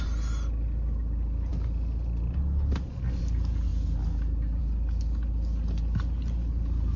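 Car's steady low engine and road rumble as it is backed up and manoeuvred at low speed, with a couple of faint clicks.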